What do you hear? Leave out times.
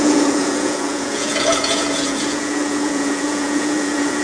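Vitamix blender blending a cashew cream sauce on its final blend.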